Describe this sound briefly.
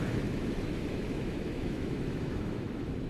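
Wind rushing and buffeting over the camera's microphone during a paragliding flight. A thin high whistle comes and goes several times, each time rising and falling gently in pitch.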